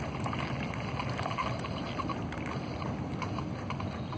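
Keurig K70 coffee maker brewing, faint: its small air pump runs while a thin stream of coffee trickles and splashes into a nearly full mug.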